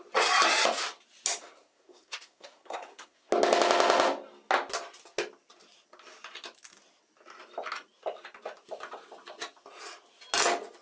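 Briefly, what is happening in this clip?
Plywood being worked by hand and machine.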